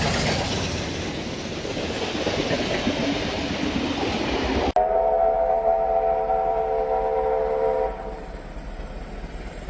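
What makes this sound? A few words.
steam train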